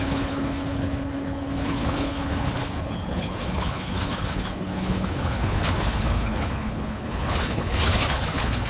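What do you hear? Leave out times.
Alexander Dennis Super Pointer Dart single-deck bus driving, heard from inside at the front. Its diesel engine runs under steady road noise, and its low note shifts in pitch several times, with frequent short clicks and rattles from the bus body.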